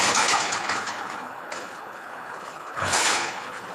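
Motorised glass panels of a station ticket barrier sliding, a whooshing swish with fine rapid clicks that fades over about a second and a half, then a second, shorter swish about three seconds in.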